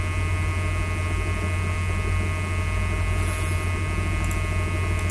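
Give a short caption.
Steady electrical mains hum with a buzzing stack of higher overtones, and a few faint clicks.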